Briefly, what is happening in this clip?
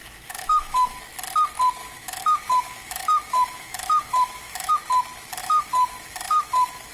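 Cuckoo clock striking.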